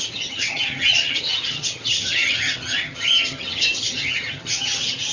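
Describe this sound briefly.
Many cockatiels chirping and calling at once, a dense, continuous chatter of short overlapping chirps, over a faint steady hum.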